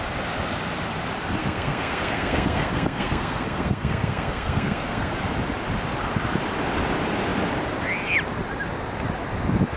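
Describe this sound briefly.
Surf breaking on the beach as a steady wash, with wind buffeting the microphone in low gusty thumps.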